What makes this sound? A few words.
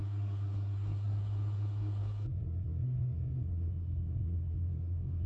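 car engine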